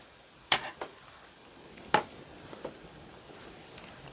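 Two sharp clicks about a second and a half apart, with a few fainter ticks, from a Tunisian crochet hook and yarn being handled while stitches are worked.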